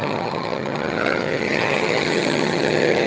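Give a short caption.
Several racing ATV engines revving hard, their pitch rising and falling as the quads accelerate and back off through the turns.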